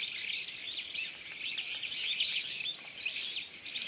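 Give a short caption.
Outdoor ambience of dense, continuous chirping from insects and birds, with a constant high-pitched whine above it.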